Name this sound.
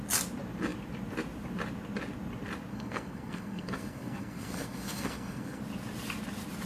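chewing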